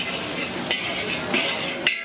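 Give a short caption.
Rice frying in a hot wok with a steady sizzle, as a metal spatula stirs and scrapes it, clacking against the wok over and over. Now and then there are short ringing metal tones.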